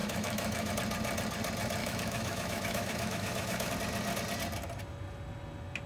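American Beauty sewing machine stitching through two layers of heavy-grade leather, a rapid, even run of needle strokes at a steady speed that stops about four and a half seconds in. The machine does not slow or labour on the thick leather.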